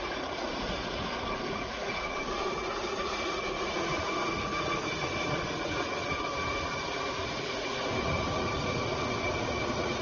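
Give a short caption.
McDonnell Douglas MD-900 Explorer helicopter's twin Pratt & Whitney Canada PW207E turboshafts and rotor at take-off power as it lifts off and climbs away: a steady high turbine whine over the rotor noise.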